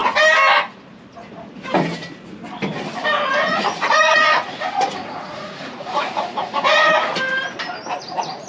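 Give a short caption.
Chickens calling: three loud, drawn-out calls.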